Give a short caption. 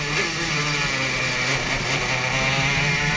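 Racing kart engine heard from on board at speed.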